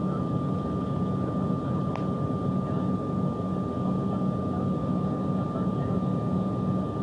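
Steady cabin noise of an airliner taxiing, a low hum of engines and air systems with a thin steady whine over it. One faint click about two seconds in.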